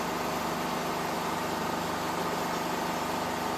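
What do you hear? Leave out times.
Richpeace four-head CNC sewing machine running at stitching speed with a steady mechanical whirr.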